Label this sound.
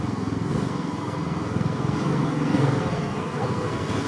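vehicle engine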